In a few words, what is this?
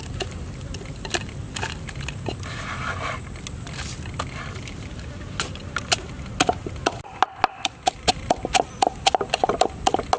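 knife chopping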